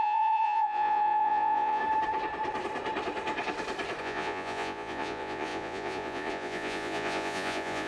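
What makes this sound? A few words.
steam locomotive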